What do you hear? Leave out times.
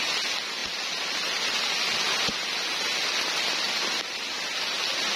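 Heavy rain falling steadily, a dense even hiss with scattered sharper drop hits.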